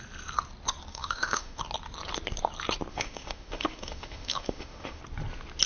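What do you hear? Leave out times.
Close-miked mouth sounds of biting and chewing sticky, foamy marshmallows: a dense run of small wet clicks and smacks.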